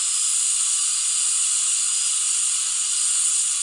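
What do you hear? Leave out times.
High-speed dental handpiece (drill) running steadily, its bur cutting away the head of a stripped Straumann implant occlusal screw.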